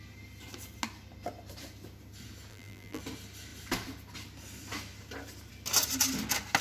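Clear plastic food container being handled, crinkling and clicking loudly for a second or so near the end, after a few light knocks earlier on, over a steady low hum.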